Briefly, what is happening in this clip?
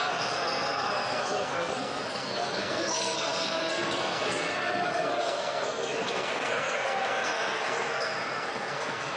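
A basketball bouncing on a hardwood court during live play, with voices from players and spectators carrying through the hall.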